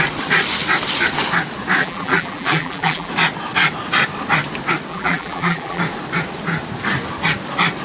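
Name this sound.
dog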